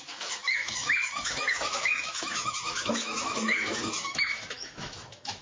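Belgian Malinois puppy giving short, high-pitched yelps while playing, over a rapid patter of clicks and scuffles; the sound dies down about four and a half seconds in.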